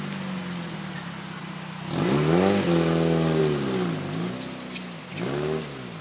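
Seibu 40000-series electric train's traction motors and inverter humming as it moves slowly through the station. The pitch is steady at first, then about one and a half seconds in it grows louder and sweeps up and down in a series of arcs.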